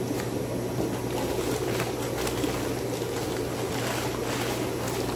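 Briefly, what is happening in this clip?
Newspaper packing and a cardboard shipping box being handled and unwrapped, with irregular crinkles and rustles, over a steady low background noise.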